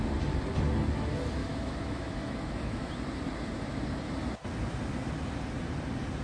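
Steady rushing of the Little Qualicum Falls waterfall pouring through a rock gorge, with a brief break about four and a half seconds in before the rushing carries on.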